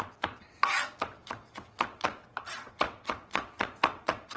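Chef's knife rapidly rough-chopping garlic cloves on a plastic cutting board: a steady run of sharp knocks, about four a second.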